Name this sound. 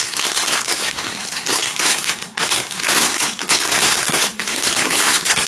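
plastic bag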